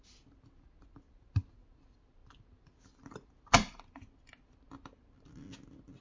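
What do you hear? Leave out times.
Plastic pry pick worked into the seam of a phone's glass backplate, cutting through heat-softened adhesive with irregular scraping.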